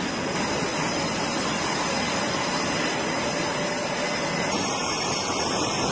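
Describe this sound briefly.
Jet aircraft engines running on a carrier flight deck after start-up.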